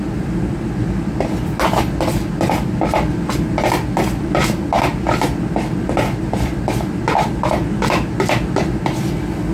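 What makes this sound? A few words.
spoon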